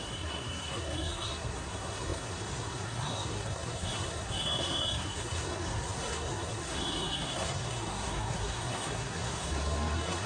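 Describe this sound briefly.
Street traffic going by.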